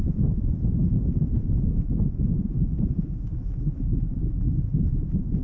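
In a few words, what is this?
wind noise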